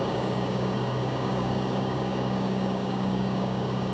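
Cessna 172's piston engine and propeller droning steadily in cruise flight, one even, unchanging tone.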